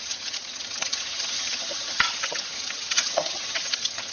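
Eggs, hash browns and bacon frying on a Farberware 20-inch electric nonstick griddle, a steady sizzle, with a spatula scraping and tapping on the griddle surface a few times.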